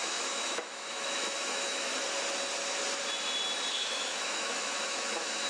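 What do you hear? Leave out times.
Small 2-in-1 vacuum cleaner/blower running steadily in suction mode, sucking up scraps of paper from a tiled floor through a long rigid nozzle: a steady rushing whine.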